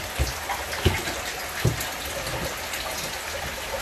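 Soft kitchen handling sounds while nigiri is being made: three light, dull knocks over a faint, steady hiss.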